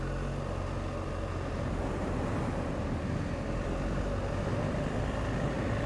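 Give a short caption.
BMW R1250 GS Adventure's boxer-twin engine running steadily.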